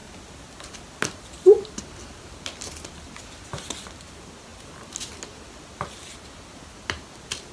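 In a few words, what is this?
cork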